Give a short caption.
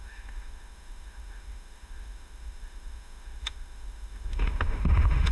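Flock of geese honking: a faint, steady chatter of distant calls.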